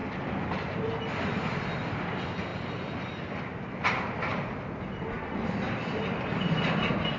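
Union Pacific intermodal freight train rolling past: steady wheel-on-rail noise with faint, high wheel squeal coming and going. A single sharp clank sounds about three and a half seconds in.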